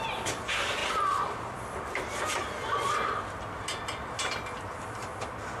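Scattered light clicks and knocks of hand work in a car's engine bay, with a couple of short squeaks about one and two seconds in.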